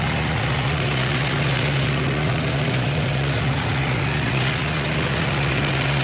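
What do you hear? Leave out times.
Mahindra tractor's diesel engine running steadily at a constant speed while it tills the field, driving a PTO-powered rear implement, heard up close from on the tractor.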